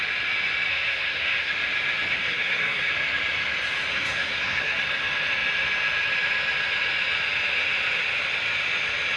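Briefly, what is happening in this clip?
HO scale model train running on the layout: a steady whir of the diesel locomotives' motors and wheels rolling on the track.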